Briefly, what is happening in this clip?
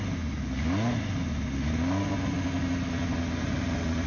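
Kawasaki Z1 900's air-cooled inline four-cylinder engine running while the throttle is blipped over and over.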